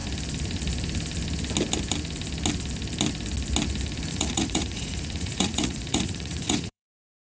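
Morse telegraph key clicking as an operator taps out the SOS distress call: about a dozen sharp clicks in irregular groups over a low hum, cutting off suddenly near the end.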